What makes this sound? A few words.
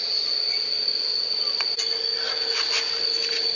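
ambience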